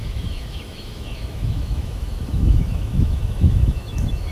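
Outdoor woodland ambience: a low, irregular rumble that swells and falls, with small birds chirping in the trees.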